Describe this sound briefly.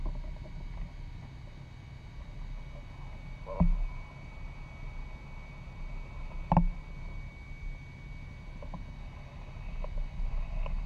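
Low steady rumble of stopped motorcycles and passing traffic.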